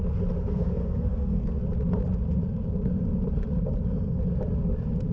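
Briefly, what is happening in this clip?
Steady loud rumble of wind buffeting the microphone and tyres rolling over rough ground, picked up by a camera on a cyclocross bike being raced.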